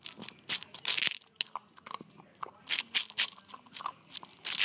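Close-up crunching and chewing of crunchy food: irregular sharp crunches, several in quick clusters, with a few louder bites near the end.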